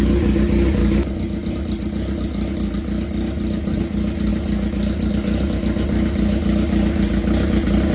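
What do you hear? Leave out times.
Honda CBX400F's air-cooled inline-four running steadily at idle through straight pipes.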